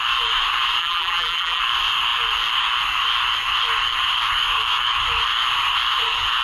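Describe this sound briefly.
Florida swamp frog chorus: a dense, steady chorus of many frogs calling at once.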